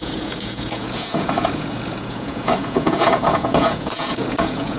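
Double-sided tape handled off its roll and pressed onto narrow cardstock strips: faint rustling and light taps of paper and tape, with a short rasping strip of sound about a second in.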